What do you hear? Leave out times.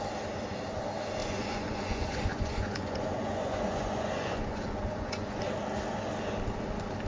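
Household steam iron pressed and slid over a crochet lace motif on a padded surface: a steady low hum and soft rubbing, with a few light clicks.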